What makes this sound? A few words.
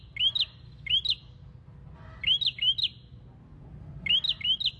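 tailorbird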